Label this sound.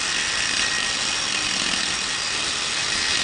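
angle grinder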